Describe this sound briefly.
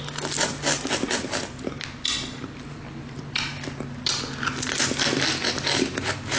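Boiled crawfish being cracked and peeled by hand close to the microphone: irregular small crackles and sharp snaps of shell, with a few louder snaps, and chewing between.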